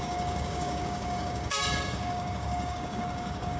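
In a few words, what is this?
diesel locomotive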